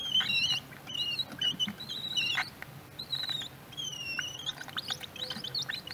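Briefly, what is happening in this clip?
Cockatiel chicks in the nest box calling.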